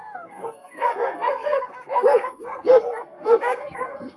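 Team of sled dogs hitched to a sled barking and yelping in a chorus, many short barks overlapping several times a second: the eager noise of a dog team waiting to run.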